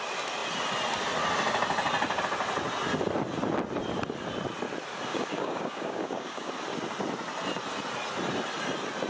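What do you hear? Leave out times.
Freight train of loaded double-deck car-carrier wagons passing close by: a steady clatter of wheels on the rails.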